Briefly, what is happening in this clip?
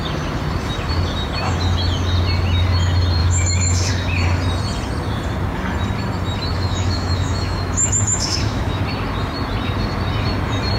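Outdoor birdsong.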